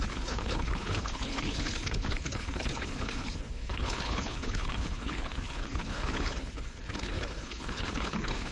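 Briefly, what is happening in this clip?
2021 Propain Spindrift mountain bike descending a steep dirt and rock trail, heard from a camera on the rider: a steady rush of tyre and wind noise, dense with small knocks and rattles as the bike runs over stones and roots.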